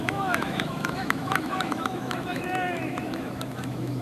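Open-air ambience at a cricket ground: distant players' voices calling out on the field, with a run of short sharp clicks in the middle and a steady low hum underneath.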